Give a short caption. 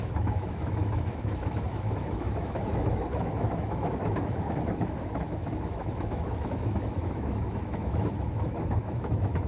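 Ffestiniog Railway narrow-gauge train running on the rails, a steady loud rumble.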